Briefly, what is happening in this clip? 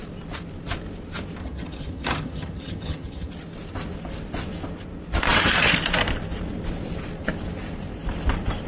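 Hands tossing thin beef slices in flour on a metal tray: faint soft rustles and small taps.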